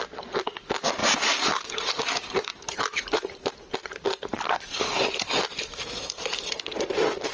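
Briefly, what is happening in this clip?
Close-miked chewing of crunchy ice dusted with matcha powder: a dense, continuous crackle of many small crunches.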